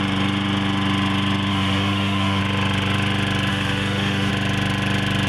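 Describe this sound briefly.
Briggs & Stratton 190 cc single-cylinder mower engine on a Troy Bilt 21-inch push mower, running steadily and evenly after a no-choke Ready Start.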